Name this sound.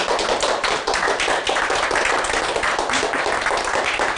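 applause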